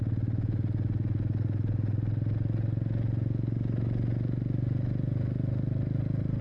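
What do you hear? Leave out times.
Motorcycle engine running steadily while riding.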